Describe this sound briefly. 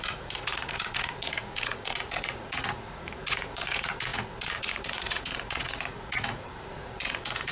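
Typing on a computer keyboard.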